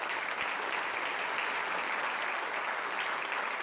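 Audience applauding: a large banquet crowd clapping steadily and loudly.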